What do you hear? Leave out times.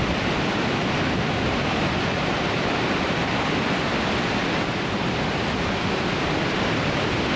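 Lehner Waterfall, a tall alpine waterfall, pouring onto rocks close by: a loud, steady rush of water without a break.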